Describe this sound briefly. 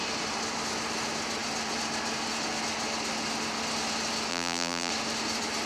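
Diesel-electric locomotive's engine running steadily at close range as the train rolls slowly past.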